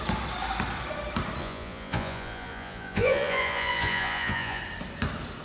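Basketball bouncing on a hard court, a string of irregularly spaced thuds from dribbling and play, with a drawn-out call about two and a half seconds in.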